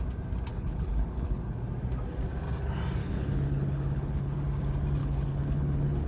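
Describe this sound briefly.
Toyota Fortuner SUV driving over rough dirt, heard from inside the cabin: steady engine and tyre rumble.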